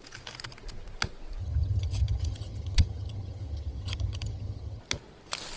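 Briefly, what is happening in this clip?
Dry grass and twigs rustling as they are packed into a fire lay.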